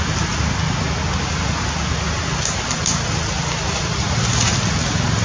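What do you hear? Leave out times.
Steady outdoor background noise.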